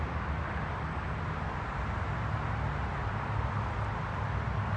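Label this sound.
road traffic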